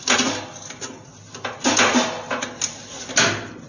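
Handling noise from work on a washing machine's heating element terminal and wiring: a few short scraping, clattering bursts of hands and a screwdriver on metal and plastic parts, about three of them loud.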